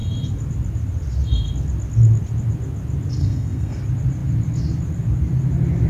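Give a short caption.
Insect trilling, a continuous high, rapidly pulsing note.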